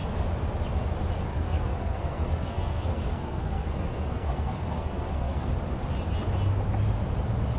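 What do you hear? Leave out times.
Steady low rumble of wind on the microphone, with faint short bird chirps scattered throughout.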